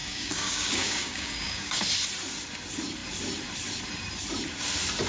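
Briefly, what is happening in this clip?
Laser tube-cutting machine cutting a steel tube: a steady hiss of the cutting head's gas jet.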